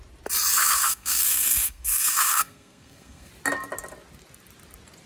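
Aerosol can of carburetor cleaner sprayed in three short hissing bursts into a tractor hydraulic control valve body, flushing debris out of the valve passages. A single metallic clink follows near the end.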